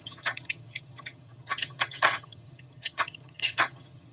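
Small plastic toy pieces clicking and scraping in the hands: an accessory being pushed onto the back of a vinyl Transformers figure, in irregular bursts of clicks. A steady low hum runs underneath.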